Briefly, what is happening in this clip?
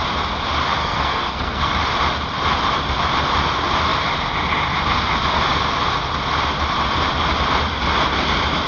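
Wind rushing over the microphone of a 2007 Yamaha Royal Star Tour Deluxe motorcycle riding at road speed, with the steady low drone of its V4 engine beneath.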